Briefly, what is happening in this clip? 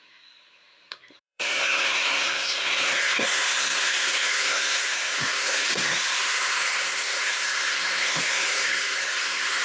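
Handheld hair dryer blowing on long natural hair, a loud steady rushing hiss with a faint motor whine.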